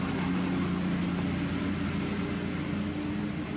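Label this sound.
engine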